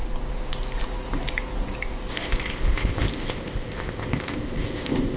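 Dressmaker's shears cutting through cotton wax-print fabric (pagne): a run of short, irregular snips and blade clicks as the cloth is cut.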